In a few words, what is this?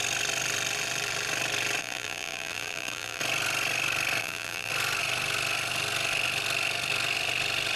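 scroll saw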